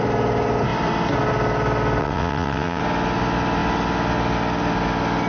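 Steady machine hum of running shop machinery, with a few faint ticks.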